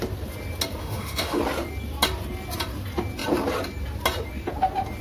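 Steel spatula stirring raw rice into wet masala in an aluminium pressure cooker: soft scraping with irregular sharp clicks and taps of metal on the pot.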